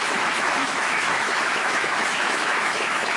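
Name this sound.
audience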